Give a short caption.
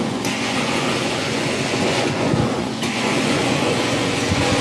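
Carpet-cleaning extractor running with its vacuum drone steady while the wand is worked over the carpet.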